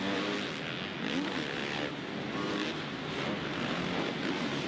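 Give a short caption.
Several supercross dirt bike engines revving at once, each pitch rising and falling as the bikes accelerate and back off, the sounds overlapping without a break.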